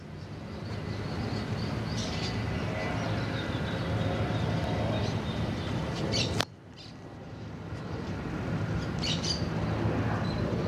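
Outdoor park ambience: a steady low rumble of distant road traffic with birds chirping a few times. About halfway through there is a click and a sudden dip in level, after which the background builds back up.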